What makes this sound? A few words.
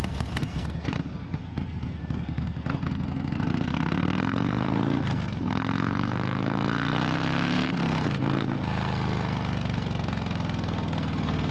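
motorcycle exhaust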